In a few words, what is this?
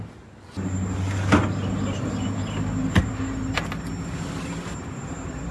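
metal lid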